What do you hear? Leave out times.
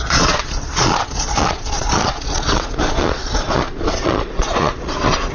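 Close-miked crunching of crushed ice being bitten and chewed: a fast, unbroken run of sharp, crackling crunches.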